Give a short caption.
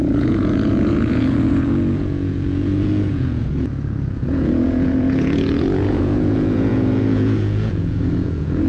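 Enduro motorcycle engine under way on its break-in ride, its pitch rising and falling again and again as the throttle is opened and eased off, with short drops between pulls.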